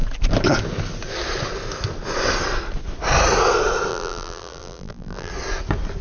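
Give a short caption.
A man breathing heavily.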